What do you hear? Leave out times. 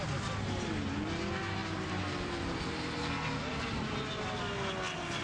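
Sport motorcycle engines at high revs as the bikes lap a race circuit, their pitch rising and falling again and again with the throttle and gear changes.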